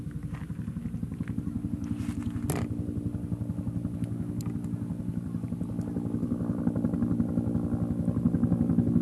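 Helicopter flying past: a steady drone with fast, even rotor pulsing, growing louder to a peak about seven and a half to eight and a half seconds in, then easing slightly.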